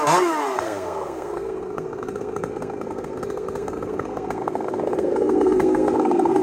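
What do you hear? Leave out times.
Two-stroke gas chainsaw at full throttle cutting into a dead, bone-dry stump, testing a freshly sharpened chain.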